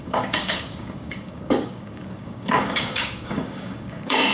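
Torque wrench on a motorcycle rear axle nut being pulled to 95 ft-lb: a string of separate metallic clicks and clinks, with a louder, ringing click near the end as the wrench reaches its set torque.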